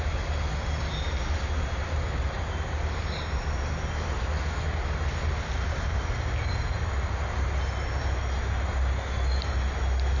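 Steady insect buzzing in tropical forest, over a low rumble, with a few faint clicks near the end.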